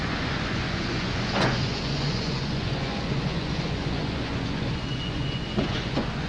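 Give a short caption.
Steady hum of road traffic, broken by a few short knocks and clicks from scuffling at a car door.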